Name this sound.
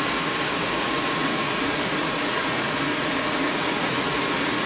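robot vacuum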